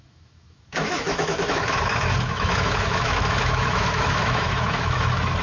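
1994 Ford F-350's 7.3 PowerStroke turbodiesel V8 starting about half a second in and flaring briefly, then settling to a loud idle through a straight-piped 4-inch side-exit exhaust with no muffler or cat.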